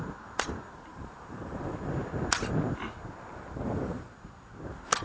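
Three sharp clicks a couple of seconds apart over low rumbling handling noise, as a fishing rod and baitcasting reel are worked to free a lure snagged in the cattails.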